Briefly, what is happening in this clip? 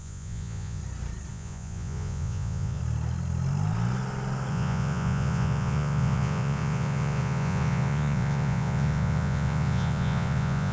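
A farm tractor's engine running.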